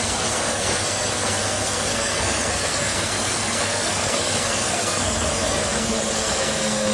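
Coffee-milling machine running steadily, its motor, blower and grinding giving a loud, even mechanical noise.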